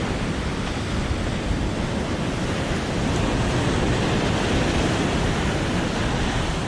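Ocean surf breaking and washing up a sandy beach, a steady wash of noise, with wind buffeting the microphone and adding a low rumble.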